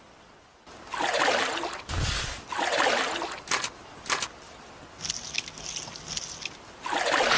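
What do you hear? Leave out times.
Shallow muddy water sloshing and splashing in several short bursts.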